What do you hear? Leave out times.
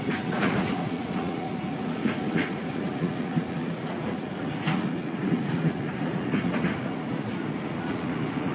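Container flatcars of a freight train rolling past at speed, with a steady rumble.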